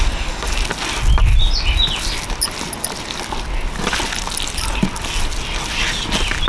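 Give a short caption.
Scattered light clicks and knocks of handling.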